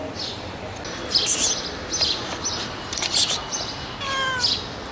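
Small birds chirping in short, repeated high bursts, with a stray tabby cat giving one short meow about four seconds in.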